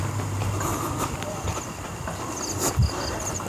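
Night insects chirring: a faint steady high chirr with short trains of rapid chirps, and a faint low thump about two and a half seconds in.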